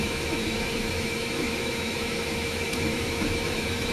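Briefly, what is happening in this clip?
Dremel Digilab 3D45 3D printer running mid-print: a steady whir of its fans and motors, with a few steady tones held through it.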